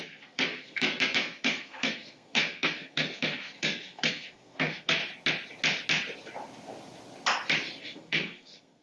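Chalk writing on a blackboard: a quick run of short taps and scratches, two or three strokes a second, with a brief pause about six and a half seconds in.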